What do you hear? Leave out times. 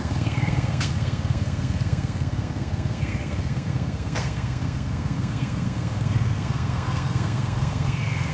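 A steady low rumble of background noise.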